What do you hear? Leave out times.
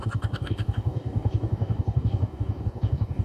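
A small engine running steadily with a rapid low chug.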